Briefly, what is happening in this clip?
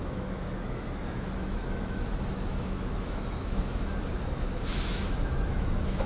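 Steady rumble of city street traffic: cars, buses and trams crossing a bridge.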